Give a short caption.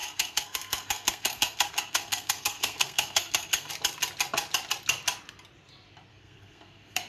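Wire whisk beating eggs in a bowl.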